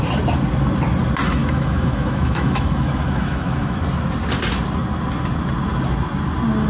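Kitchen handling noises: a few sharp clicks and light knocks over a steady low hum, the loudest knock about one and a half seconds in.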